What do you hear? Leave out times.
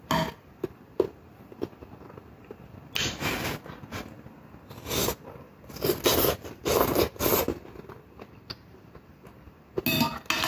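Close-up eating sounds: a metal fork scraping and clicking on a plate, with irregular bursts of chewing vegetables.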